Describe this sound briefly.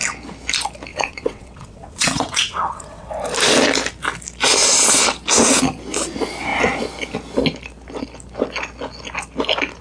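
Close-miked eating of a Korean Isaac Toast sandwich of toasted bread, egg and shredded cabbage: crisp bites and steady wet chewing.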